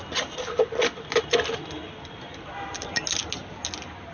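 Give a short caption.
Steel kitchen utensils clinking and tapping in irregular short clicks, as ingredients are added to an aluminium pot of water.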